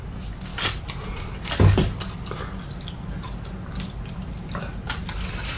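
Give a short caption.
Close-up eating sounds of Buffalo chicken wings being chewed and pulled apart by hand: wet smacks, small crunches and clicks.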